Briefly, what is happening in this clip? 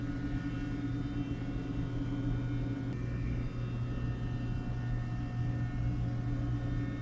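A steady low hum of indoor room tone, with faint steady tones above it and no sudden sounds.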